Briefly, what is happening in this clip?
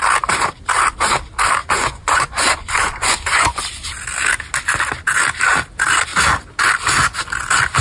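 Pink-handled scissors cutting through paper sheets of stamped sticker squares.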